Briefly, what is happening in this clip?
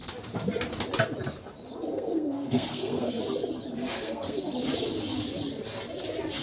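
A flock of domestic pigeons cooing, many overlapping low calls at once, with scattered sharp clicks among them.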